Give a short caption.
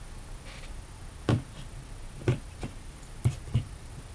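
Scattered light clicks and knocks of a plastic pump dispenser bottle and a fine brush being handled on a tabletop, the bottle's flip lid snapping open and the brush tapping in the pump top.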